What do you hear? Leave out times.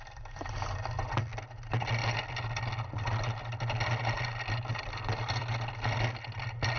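Wind and road rumble on a handlebar-mounted GoPro Hero 4 as the bicycle rides over wet pavement.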